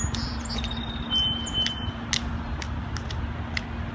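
Outdoor ambience: a steady low rumble with a faint hum, and a small bird's thin, high whistled notes in the first two seconds, each step a little lower than the one before. A few faint clicks are scattered through.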